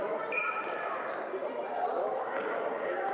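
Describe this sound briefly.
Indoor football in a reverberant sports hall: a ball kicked and bouncing on the hard floor, with short high squeaks of trainers.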